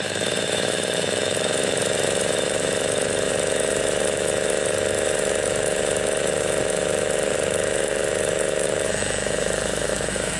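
StylPro Squeeze makeup-sponge cleaner's electric motor whirring as it spins a washed makeup sponge to spin it dry: it runs up over the first second or two, holds a steady whir, then drops off about nine seconds in as it winds down.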